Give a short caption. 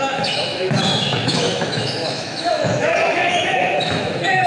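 Basketball game sounds in an echoing gym: the ball bouncing on the hardwood court, with voices of players and spectators calling out. A few short high sneaker squeaks come in the later part.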